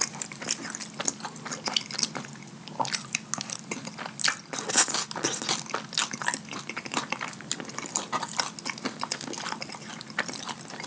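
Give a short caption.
Wet, sticky squelching and clicking of sauce-covered cheese fries being stirred and lifted with a metal fork, close to the microphone, in a dense run of small crackles and smacks.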